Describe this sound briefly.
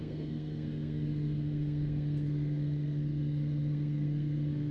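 A steady engine hum holding one low pitch throughout.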